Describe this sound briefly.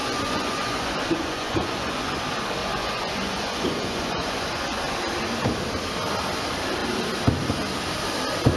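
Steady hiss of steam from a steam-heated shrink-sleeve tunnel.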